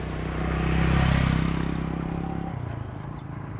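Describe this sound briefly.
A motor vehicle passing on the road.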